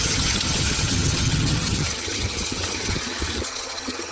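Beaten eggs sizzling in a hot frying pan with salami, frying in the salami's own fat: a steady crackling hiss. A low rumble underneath stops about two seconds in.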